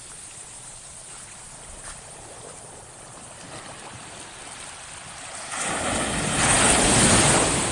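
Low surf washing on the beach, then a larger wave breaking and running up the shore that swells and fades over about three seconds near the end.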